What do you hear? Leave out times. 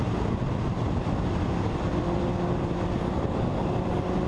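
A 2001 Yamaha YZF-R1's inline-four engine accelerating hard.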